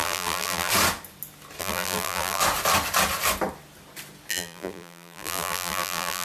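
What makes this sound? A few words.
grater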